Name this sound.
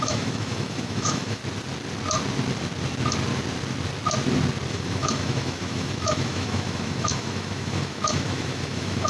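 clock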